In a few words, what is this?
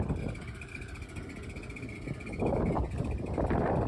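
car engine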